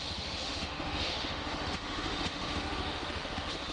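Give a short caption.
Stationary engine steadily running a belt-driven circular saw blade, which cuts coconut-palm timber in three passes, a high saw whine rising over the engine during each cut.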